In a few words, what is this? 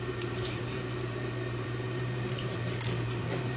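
sewing machine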